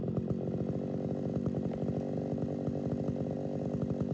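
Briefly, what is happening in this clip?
Homelite Super XL-925 82cc two-stroke chainsaw running.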